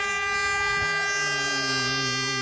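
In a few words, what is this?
air horn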